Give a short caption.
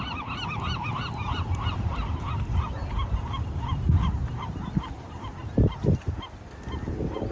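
A gull calling.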